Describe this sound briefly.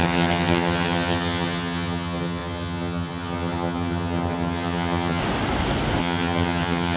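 Sea surf: waves washing onto the shore.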